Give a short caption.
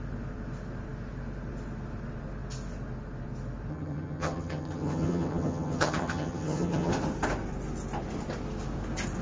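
Passenger train running on the rails with a steady rumble.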